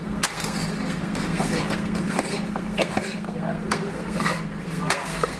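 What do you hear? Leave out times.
A long metal ladle stirring and scraping thick, grainy kalakand around a large metal kadhai.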